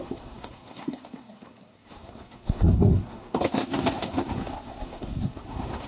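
Pigeons cooing low in a small room, with a burst of wing flapping about three and a half seconds in.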